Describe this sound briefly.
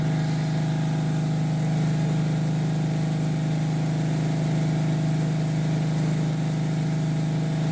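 Onan twin-cylinder engine on an engine-driven welder, just started.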